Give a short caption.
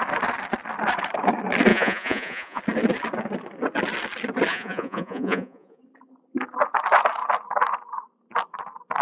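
Irregular rattling and clicking while an e-bike rolls along a paved path.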